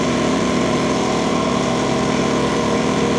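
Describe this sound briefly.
Sanborn 60-gallon upright shop air compressor running steadily, its belt-driven pump and electric motor charging the tank after a check-valve and transfer-tube repair.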